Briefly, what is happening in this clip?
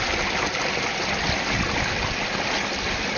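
Muddy floodwater from rain running through a wadi and spilling over a low rock ledge: a steady rush and splash of water, broken by a few brief silent gaps.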